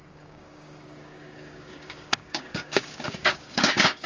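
A car engine idles with a steady low hum. From about two seconds in, rusty hatchets and other scrap metal clink, knock and scrape together as they are picked up from a metal bucket.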